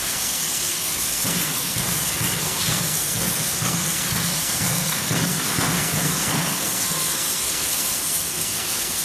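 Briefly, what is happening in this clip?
Heavy-duty CNC machining center running: a steady loud hiss throughout.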